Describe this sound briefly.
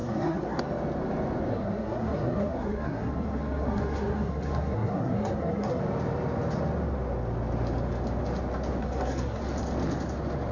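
Scania N94UB Omnidekka double-decker bus on the move, heard from inside the passenger saloon.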